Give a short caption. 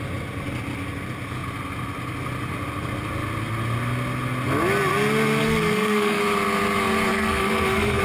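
1974 Rupp Nitro snowmobile's two-stroke engine heard from the rider's seat.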